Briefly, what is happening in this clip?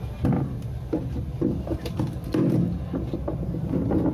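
Irregular clicks and knocks of plastic toilet-cistern flush fittings being handled and fitted, over a low steady hum.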